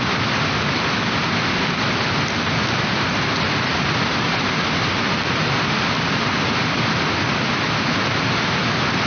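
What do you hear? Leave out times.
A steady, even rushing noise with no rhythm.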